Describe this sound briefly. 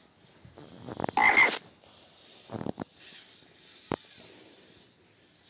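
Frog croaking.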